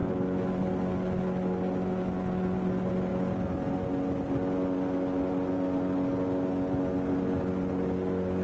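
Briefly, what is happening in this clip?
Airboat engine and air propeller running at cruising speed: a loud, steady drone.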